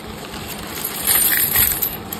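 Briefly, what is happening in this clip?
Terracotta piggy bank being broken open.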